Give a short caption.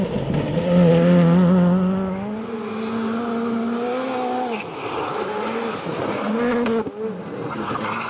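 Rally car engines at full throttle on a gravel stage, the note climbing through each gear and dropping back at every shift.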